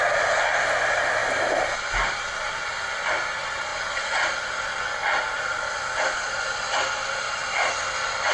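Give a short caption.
Model railway train running on its track: a loud rush as coaches pass close by.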